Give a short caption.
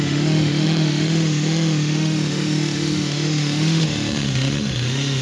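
Mini mod pulling tractor engine at full throttle, pulling a sled.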